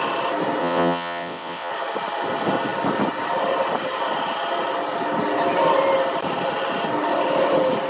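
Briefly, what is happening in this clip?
Wood lathe running with a gouge cutting a spinning wooden blank: a steady motor hum under the rasping, scraping hiss of the cut, which swells and dips as the tool moves across the work.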